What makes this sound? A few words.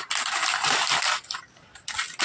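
chip packet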